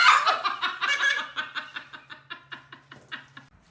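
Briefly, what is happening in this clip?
A person laughing hard.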